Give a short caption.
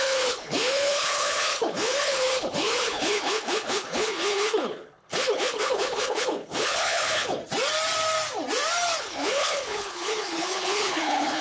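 Rotary buffer with a wool pad cutting compound into automotive clear coat, its motor running with a steady whine.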